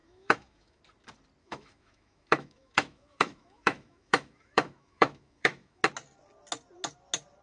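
A tool striking wood again and again: a few spaced-out blows, then a steady run of sharp strikes at about two a second, around seventeen in all.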